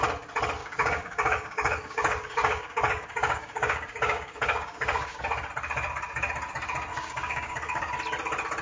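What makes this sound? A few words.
tractor engine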